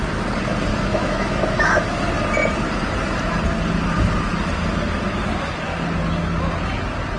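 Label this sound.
street traffic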